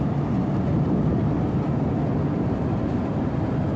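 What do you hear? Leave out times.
Claas Dominator 86 combine harvester running in the field while it cuts a standing crop: a loud, steady engine and machinery noise.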